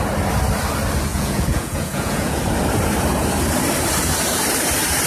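Ocean surf breaking and washing over shoreline rocks, a steady rushing hiss that swells louder near the end as a wave foams in, with low wind rumble on the microphone.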